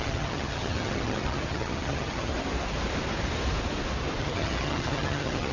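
Steady, loud rush of Athirappilly Falls, a large waterfall on the Chalakudy River, heard close to its plunge pool.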